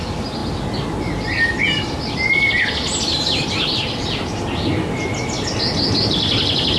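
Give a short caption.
Songbirds singing.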